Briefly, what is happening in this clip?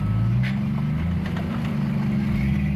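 Jeep Cherokee XJ engine working against boulders, revving up and falling back several times as it crawls.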